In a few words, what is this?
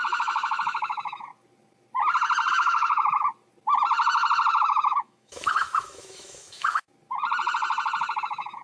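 animal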